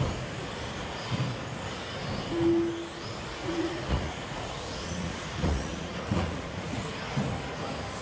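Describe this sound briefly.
A pack of electric 1/10 scale RC stadium trucks with 13.5-turn brushless motors racing on an indoor carpet track. The motors whine up and down in pitch over a steady rush, and low thumps come now and then as the trucks land off jumps.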